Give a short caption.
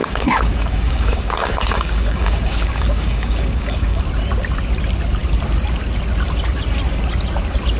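Shallow stream trickling steadily.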